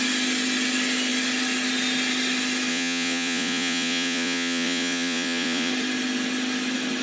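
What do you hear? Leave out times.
Screen-lamination bubble remover (Baba Tools Bubble Remover V3) running its pressure cycle: a steady electric hum with an even hiss over it.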